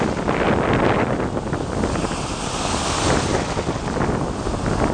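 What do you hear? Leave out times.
Ocean surf breaking and washing around, with wind buffeting the microphone as a low rumble.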